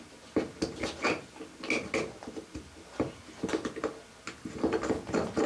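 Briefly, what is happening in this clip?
Close handling noise from hand-fitting small plumbing parts.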